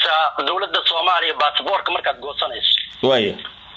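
Speech only: a man talking, his voice thin and cut off in the highs like a telephone line.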